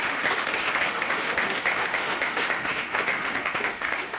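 An audience applauding: a dense, steady patter of many hands clapping.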